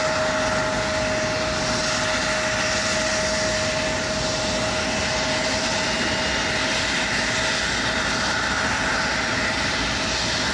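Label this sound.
aircraft engine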